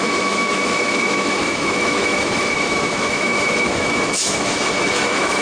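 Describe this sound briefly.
An electric rack-railway railcar running uphill, heard from inside the car: a steady rolling rumble with a high steady whine.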